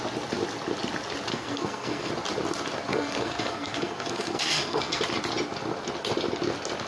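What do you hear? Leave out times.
Water heating and bubbling in a stainless-steel saucepan on the stove, with a few knocks of the pan.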